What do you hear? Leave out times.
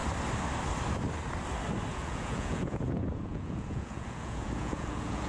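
Wind buffeting the microphone of a chest-mounted GoPro Hero 6 while riding a mountain bike, over a steady rumble of road traffic running alongside.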